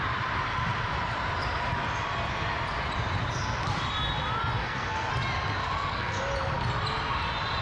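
Steady din of a big volleyball tournament hall: crowd chatter and ball play, with scattered short shoe squeaks and a few brief high whistle tones.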